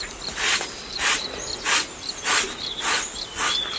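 Short straw hand broom sweeping a rug in brisk, even strokes, a swish roughly every two-thirds of a second.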